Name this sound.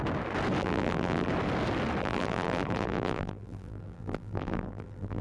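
wind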